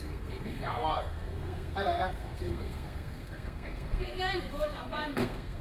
No., Section, Míngdēng Rd, New Taipei City - drinking